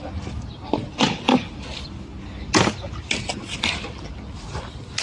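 A string of short, sharp knocks and clicks at uneven intervals, about seven in all, over faint outdoor background.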